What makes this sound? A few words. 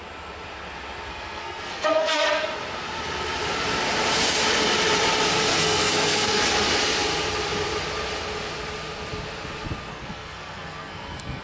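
diesel locomotive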